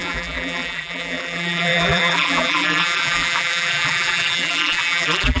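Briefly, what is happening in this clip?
KTM 150 SX two-stroke single-cylinder motocross engine under hard riding.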